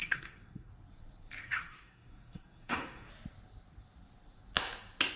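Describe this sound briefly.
Hen's eggs being cracked open with a metal fork: a series of sharp taps and cracks of shell, some in quick runs.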